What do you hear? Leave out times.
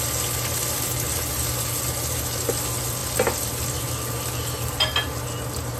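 Sliced tomato, peppers and onion sizzling in a nonstick frying pan while a wooden spatula stirs them, with scattered taps and scrapes of the spatula on the pan. A steady low hum runs underneath.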